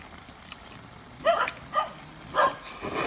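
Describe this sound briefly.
Close-up eating sounds: short wet chewing and smacking noises.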